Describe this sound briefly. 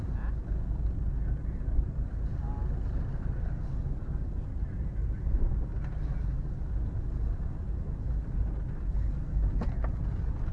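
Fishing boat's engine running steadily with a low rumble.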